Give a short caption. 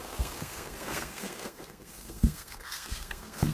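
Rustling of plastic packing and bubble wrap with irregular dull knocks against the cardboard box as a large Quantel graphics tablet is worked loose and lifted out.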